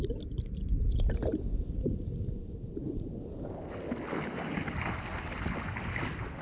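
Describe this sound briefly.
Muffled underwater rumble and gurgling, with a few clicks and knocks, from a camera held under water in a shallow reef pool.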